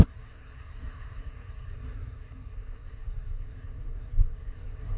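Wind buffeting the microphone, cut off abruptly a fraction of a second in. After that only a faint low rumble remains, with one soft low thump about four seconds later.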